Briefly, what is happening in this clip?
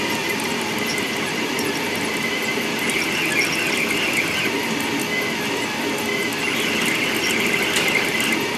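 Delta Rostock 3D printer's stepper motors and moving effector running fast during a high-speed print, a steady mechanical sound whose pitches keep shifting as the head changes direction.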